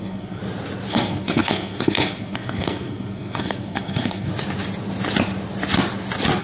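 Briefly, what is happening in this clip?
Trading cards from a freshly opened booster pack being handled and flipped through one by one: irregular sharp card snaps and taps, about a dozen.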